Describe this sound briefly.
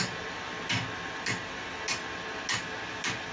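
Hand hammer striking a strip of red-hot thin steel laid on the steel frame of a brake drum forge.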